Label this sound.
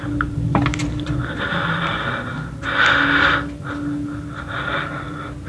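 breathing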